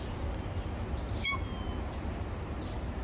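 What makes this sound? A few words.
cat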